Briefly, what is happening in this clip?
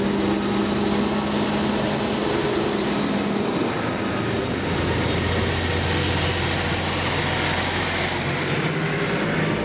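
A line of modern farm tractors driving past, their diesel engines running steadily with tyre noise on the road.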